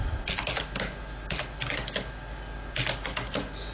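Typing on a computer keyboard: three short bursts of keystrokes, about half a second in, around two seconds in and about three seconds in.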